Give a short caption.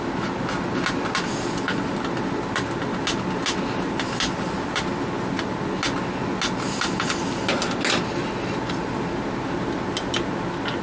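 Precision screwdriver driving a long screw into a small plastic radio case.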